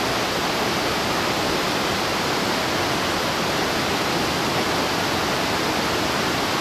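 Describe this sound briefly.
Steady rushing of a mountain creek cascading over boulders as white water.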